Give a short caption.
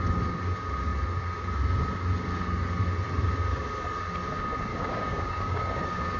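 A motorboat's engine running steadily as the boat moves along, with wind buffeting the microphone. A steady thin whine runs through it.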